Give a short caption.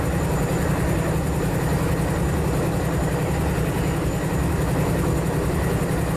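CSX AC44CW and MBTA GP40MC diesel locomotives idling with a steady, throbbing low rumble.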